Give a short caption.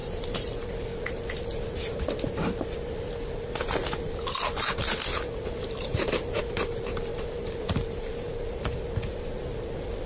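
Scattered sharp clicks of a computer mouse and short bursts of rustling from hands working at a desk, over a faint steady hum.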